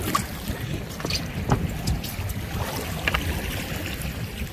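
Water splashing and lapping along the side of a boat hull over a steady low rumble, with a few short sharp clicks.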